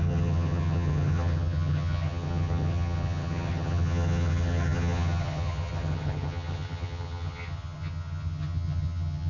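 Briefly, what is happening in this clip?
Subaru Forester XT's turbocharged flat-four engine running as the car is driven onto a chassis dyno.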